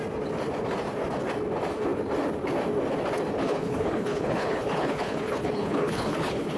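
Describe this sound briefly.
Passenger train running, heard from an open carriage door: a steady rumble with quick clicks of the wheels over the rail joints and a constant squealing tone.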